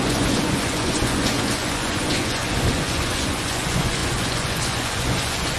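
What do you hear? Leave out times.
Steady rain falling on a wet surface.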